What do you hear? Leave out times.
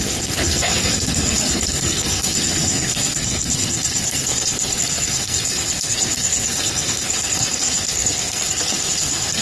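Steady heavy rain falling and splashing.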